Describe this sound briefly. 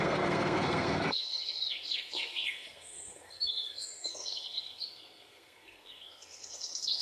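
Small birds chirping in quick, high, rising and falling calls, between two stretches of loud, steady noise with a low hum.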